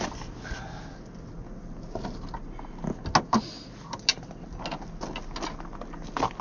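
Scattered sharp metal clinks and knocks of tools working at a stuck bolt in a side-by-side's steering knuckle and ball joint, a few strokes grouped about halfway through and more near the end.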